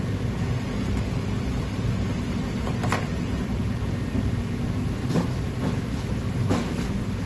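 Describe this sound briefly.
Steady low machinery hum of a commercial kitchen, with faint taps and crinkles of cling film as a wrapped tuna block is rolled and pressed on a plastic cutting board.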